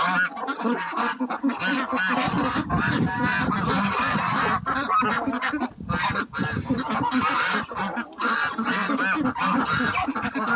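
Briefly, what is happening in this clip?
A crowded mixed flock of geese, ducks and chickens feeding: geese honking and ducks calling over one another without pause, with many short clicks throughout.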